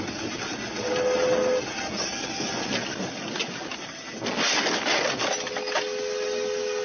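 Road traffic noise with a car horn sounding briefly about half a second in, a short rush of noise around five seconds, then a long, steady two-tone horn blast.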